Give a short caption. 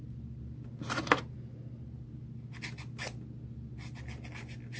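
Nail file rasping in short scratchy strokes across the edge of a gel nail strip, filing off the excess at the fingertip. The strokes come in small groups.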